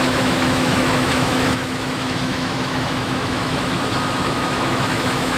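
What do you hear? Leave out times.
Combine harvester running: steady engine and fan noise with a constant low hum.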